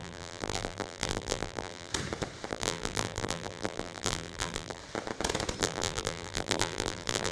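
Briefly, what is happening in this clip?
Fireworks firing from launch racks a few metres away.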